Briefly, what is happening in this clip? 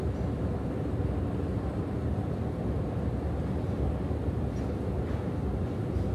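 Long subway-station escalator running, heard while riding it: a steady low rumble and hum from the moving steps and drive.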